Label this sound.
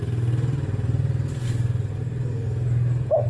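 spotted dove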